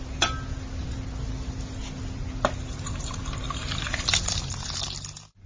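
Water dripping and splashing, with a few sharp light knocks, cutting off suddenly near the end.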